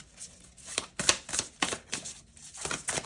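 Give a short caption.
Funko Nightmare Before Christmas tarot cards being shuffled by hand.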